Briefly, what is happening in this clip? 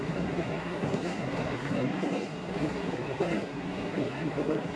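KiHa 54 diesel railcar under way, heard from inside its rear cab: a steady diesel engine drone over the noise of wheels rolling on the rails, with faint clicks from rail joints scattered through it.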